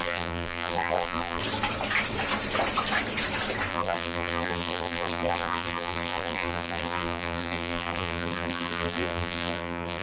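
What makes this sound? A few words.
water splashing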